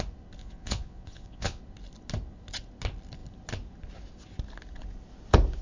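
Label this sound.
clicking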